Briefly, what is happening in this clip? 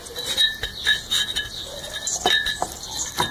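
Scattered light metallic clicks and clinks from the Sachs Dolmar KMS-4 Wankel rotary chainsaw being handled, its rotor turned slowly by hand.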